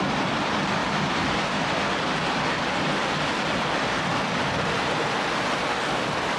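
Steady hiss of a heavy summer downpour during a thunderstorm, with the last of a thunder rumble dying away at the start.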